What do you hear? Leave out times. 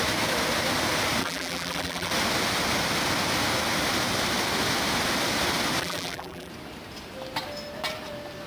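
Water pouring over a curved, stepped river weir.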